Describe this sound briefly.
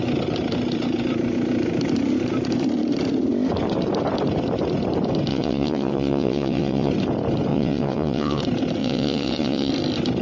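GasGas dirt bike engine running while being ridden, the throttle opening and closing so the engine note keeps rising and falling.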